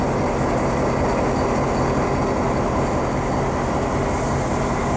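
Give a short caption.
SNCF diesel locomotive's engine idling steadily.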